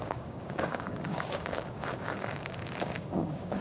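Footsteps crunching on gravel and dry weeds: scattered short crackles, with one sharp click about a third of a second in.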